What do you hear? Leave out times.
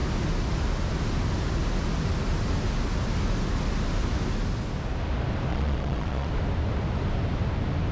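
Trümmelbach Falls' glacial meltwater waterfall: a loud, steady rush of falling water.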